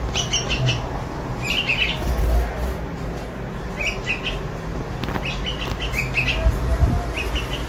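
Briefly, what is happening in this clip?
White-spectacled bulbul fledglings squawking to beg as an adult feeds them.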